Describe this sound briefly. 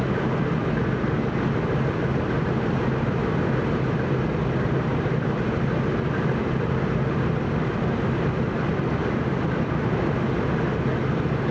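Boeing B-17 Flying Fortress's radial engines running steadily on the ground, a loud, even, deep drone with no change in pitch.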